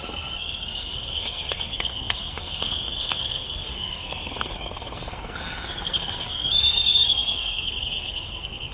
United States Minor Outlying Islands - Laysan albatross dancing ...
Laysan albatross ... Sand Island ... Midway Atoll ... birds giving it the full display ... sky moos ... whistles ... whinnies ... preens ... flicks ... yaps ... snaps ... clappering ... open lavalier mics ... not yet light so calls from bonin petrels ... warm with a slight breeze ...
13 March, ~03:00